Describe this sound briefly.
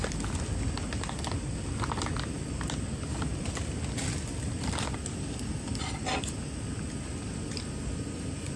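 Rustling and crinkling with scattered light clicks and knocks over a steady low background rumble.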